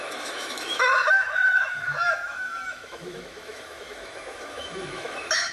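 A rooster crowing: one long call of about two seconds, beginning about a second in, with chickens clucking around it.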